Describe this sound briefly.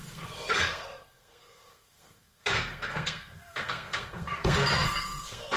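Steel barbell loaded to 340 kg clanking and knocking against the power rack's uprights and stops during a heavy rack pull, in several bursts of rattling knocks with quieter spells between.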